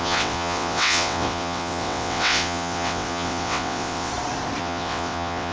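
A few short, sharp clicks and knocks over a steady background hiss, the loudest about half a second in and another a second and a half later.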